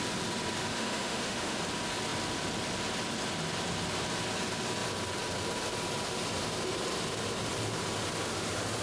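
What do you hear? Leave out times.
Beef gut processing machine running steadily, giving a constant even hiss with a faint high whine held throughout.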